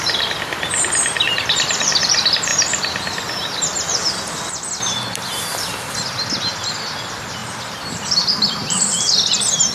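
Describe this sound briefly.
Songbirds chirping and singing, many short high calls and trills, over steady outdoor background noise.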